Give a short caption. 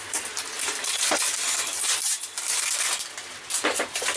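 Hand-work noises on a wooden table saw fence: rubbing and scraping on the wood, paper rustling, and scattered light knocks and clicks.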